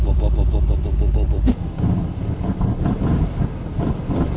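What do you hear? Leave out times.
Aston Martin Vantage F1 Edition's twin-turbo V8 idling steadily at the tailpipes in Sport Plus mode, a deep, even burble.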